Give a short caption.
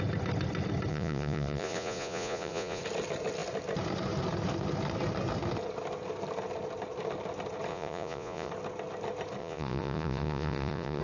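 Electric motor-driven meat grinder switched on and running steadily while it grinds fish, a dense mechanical hum and churn.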